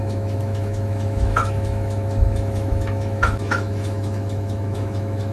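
A spatula tapping and knocking against a mixing bowl while cake batter is scraped into a baking tin: a few sharp, faint taps, each with a short ring, over a steady low hum.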